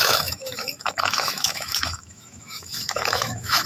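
Paper food wrapper rustling and crinkling as it is pulled open from around a burger, in short bursts. There is a brief lull in the middle, then more crinkling near the end.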